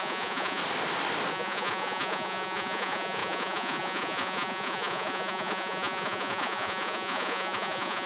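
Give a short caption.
Rain falling on a tin roof, heard from underneath: a loud, steady rush with no let-up.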